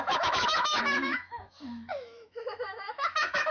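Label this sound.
laughter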